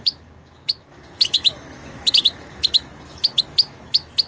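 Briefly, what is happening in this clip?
European goldfinch chirping.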